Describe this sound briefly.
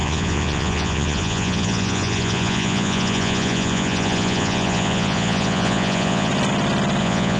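De Havilland Canada Beaver's piston engine and propeller idling steadily.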